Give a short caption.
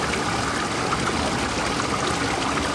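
Fountain water pouring and splashing steadily from a bronze spout.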